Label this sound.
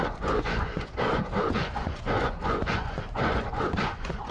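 runner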